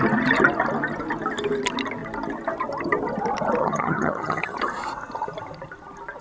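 Scuba diver's exhaled air bubbling out of the regulator underwater, an irregular gurgling rush that eases off a little near the end.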